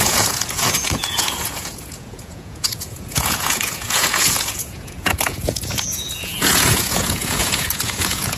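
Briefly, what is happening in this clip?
Dry leaf litter rustling and crackling in irregular bursts, with soft scrapes and clicks, as gloved hands dig around and cut a mushroom from the forest floor with a small knife.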